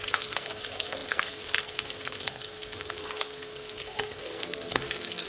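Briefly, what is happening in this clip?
Flour-coated chicken pieces shallow-frying in hot oil in a pan: a steady, dense sizzle and crackle of spitting oil.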